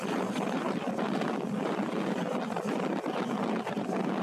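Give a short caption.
Steady rush of wind buffeting the microphone, mixed with engine and road noise from riding along a road at speed.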